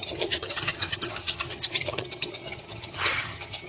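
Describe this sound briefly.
Pritul Machines planetary mixer running, its beater creaming ghee and sugar for biscuit dough. A steady motor hum runs under a dense clatter from the beater, with a few louder swishes through the mix.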